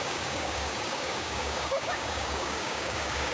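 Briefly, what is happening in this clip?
Small waterfall cascading over rock slabs: a steady rush of falling water.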